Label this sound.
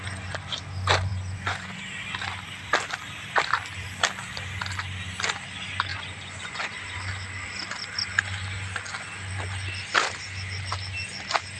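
footsteps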